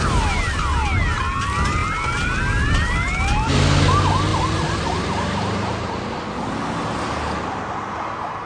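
Police sirens wailing, several at once with overlapping rising and falling pitches. About three and a half seconds in, a single fast warbling siren takes over above a vehicle's low engine rumble, and the sound slowly fades toward the end.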